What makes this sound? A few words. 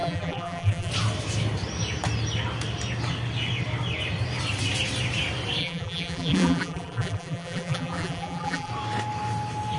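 ambience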